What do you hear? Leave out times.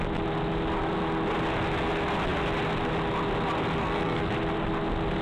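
Motorboat engine running steadily at speed while towing a tube, with water and wind rush over it; the sound is loud and unchanging.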